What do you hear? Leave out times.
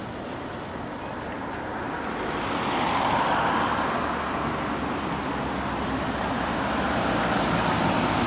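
Street traffic noise in three takes.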